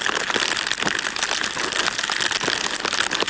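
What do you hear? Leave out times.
Steady rain falling, a dense hiss of fine crackles with no change in strength.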